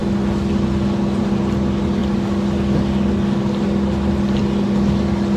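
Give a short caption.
Swimming pool filter pump running with a steady hum.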